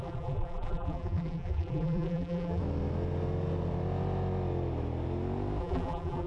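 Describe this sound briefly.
KTM V-twin motorcycle engine running under way, its revs rising and falling through the bends, over steady wind and road noise.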